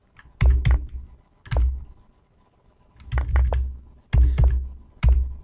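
Computer keyboard keys tapped in single presses and short runs of two to four, each with a dull knock, spread a second or so apart.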